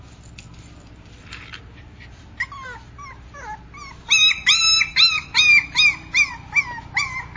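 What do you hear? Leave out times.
Puppy whimpering.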